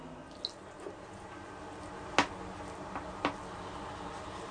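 Wooden spoon scooping and spreading thick béchamel sauce on a slice of white bread: a few soft wet squishes and light taps, the sharpest about halfway through.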